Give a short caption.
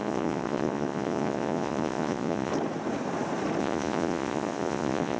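Tram in motion, a steady running noise, with wind blowing on the microphone.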